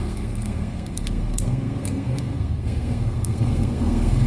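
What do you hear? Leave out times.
Metal clinks and clicks of a small bearing puller being handled and fitted onto an electric motor armature, its jaws and screw parts knocking together.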